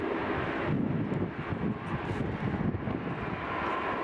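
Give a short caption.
Boeing 737-800's CFM56-7B turbofan engines running at high thrust as the jet begins its takeoff roll: a steady jet rumble.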